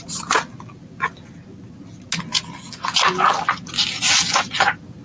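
Book pages rustling and crinkling as they are handled and flipped, in irregular short bursts with brief pauses.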